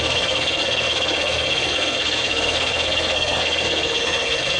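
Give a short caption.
Carbide cutter in a Rottler F90Y CNC machine's spindle milling the cast-iron firedeck of a CAT 3500 engine block.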